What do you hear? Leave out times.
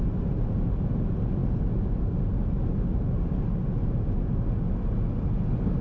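Steady low road noise inside a car cruising at highway speed: tyre and engine drone at a constant level, without change.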